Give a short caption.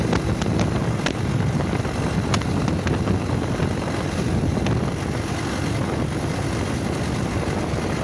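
Motorcycle riding at a steady cruising speed: the engine holds a constant note under a heavy rush of wind and road noise.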